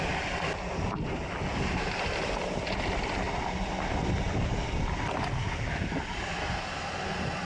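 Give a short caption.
Wind rushing over the microphone and the tyres of a rigid mountain bike rolling and rattling over dirt singletrack on a fast descent.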